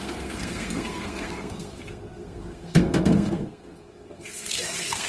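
Cloudy rice-rinse water pouring out of a stainless steel pot into a steel sink, then a loud metal clunk as the pot is set down about two and a half seconds in. Near the end a tap runs into the pot while a hand swirls the rice.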